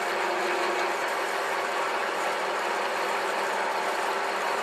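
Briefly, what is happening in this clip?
Metal spinning lathe running steadily with a constant motor hum, while a hand-held tool is pressed against the spinning 22 mm copper tube to reform it.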